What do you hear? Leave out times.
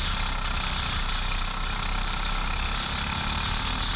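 Briggs & Stratton 206 single-cylinder four-stroke kart engine at racing speed, heard close up from a camera mounted on the kart, its pitch rising and falling through the corners.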